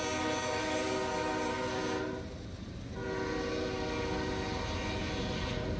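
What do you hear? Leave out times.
Freight locomotive air horn blowing the grade-crossing signal, long, long, short, long, over the steady rumble of the train's wheels on the rails.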